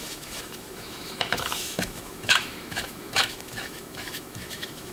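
Bench-cookie legs on threaded risers being screwed by hand into the insert nuts of a plywood bench top, with scraping and a scattering of sharp clicks and knocks.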